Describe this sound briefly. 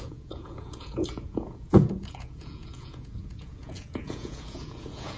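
A person chewing and smacking her lips while eating seafood boil.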